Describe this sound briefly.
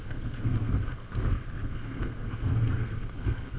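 Wind buffeting and handling rumble on a handheld GoPro Hero 3 jostled by a horse's walk.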